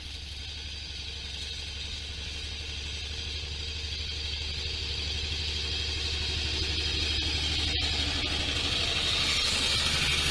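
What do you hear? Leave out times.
John Deere 6920's six-cylinder diesel engine under load pulling a plough, getting steadily louder as the tractor approaches.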